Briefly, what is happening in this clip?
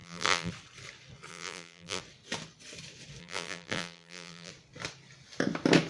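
Thin plastic bag crinkling and rustling as it is handled.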